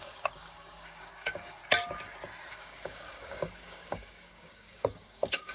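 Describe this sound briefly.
A wooden spoon stirring raw chicken pieces and chopped onion in a rice cooker's non-stick inner pot.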